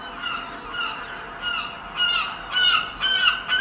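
A bird calling over and over, short honk-like calls about twice a second that grow louder toward the end.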